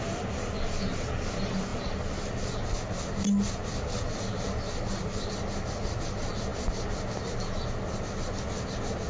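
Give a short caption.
Graphite pencil scratching on paper in many short sketching strokes.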